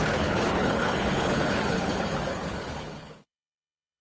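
Steady background rumble and hiss with a faint low hum, fading out to dead silence a little over three seconds in.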